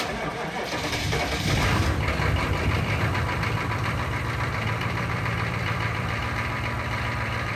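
Chevrolet pickup truck engine starting up: it fires about half a second in, picks up speed as it catches, then settles into a steady idle, rising again near the end.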